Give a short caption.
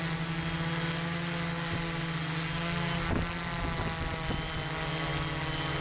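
Quadcopter's electric motors and propellers buzzing steadily as it hovers and flies, the pitch wavering slightly as the motor speeds change.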